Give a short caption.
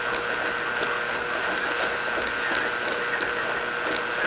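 1980s Speed Queen Maxi Load washing machine running.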